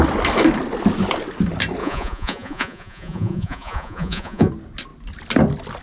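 Irregular sharp knocks and splashing water against the side of an aluminium boat as a halibut hooked by the tail is hauled up to the surface by hand on the line.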